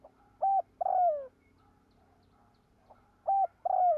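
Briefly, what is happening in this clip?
Spotted dove cooing: a short three-to-four-note phrase.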